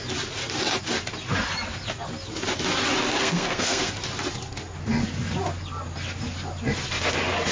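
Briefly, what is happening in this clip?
Chickens clucking over a run of irregular knocks and clicks and a low steady hum.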